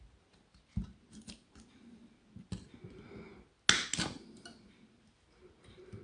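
Side cutters snipping the nickel strips that join the battery cells to the circuit board, with small handling clicks: a few light snips, then two sharp snaps in quick succession about four seconds in.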